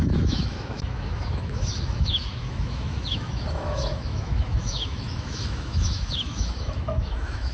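Wind buffeting the microphone, with a louder gust right at the start. Over it come short, high, falling chirps about once a second.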